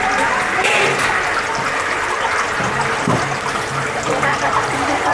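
Creamed spinach simmering in a cast-iron Dutch oven, a soft steady bubbling, with a sharp clink about half a second in and a dull knock about three seconds in as metal tongs strike the pot.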